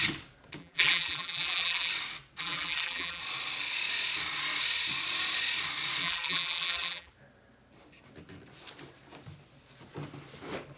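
A hand fuel pump and its strap on a plastic diesel can being worked by hand: a steady rasping noise that breaks off briefly twice early on and stops about seven seconds in, followed by a few faint handling knocks.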